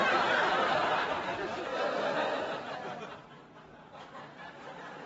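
Laughter, loud at first and dying away about two and a half seconds in.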